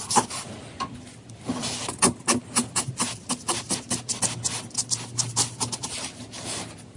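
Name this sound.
marker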